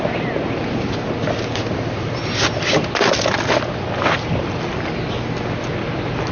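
Footsteps crunching on gravel, with a quick run of crunches about two and a half seconds in, over a faint steady background hum.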